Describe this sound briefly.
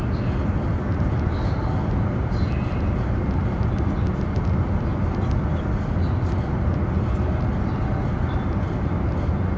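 Steady low rumble of a high-speed train running at speed, heard inside the passenger carriage.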